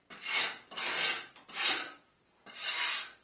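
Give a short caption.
A flat hand scraper rasping against plaster in repeated strokes. The strokes come in short runs with pauses.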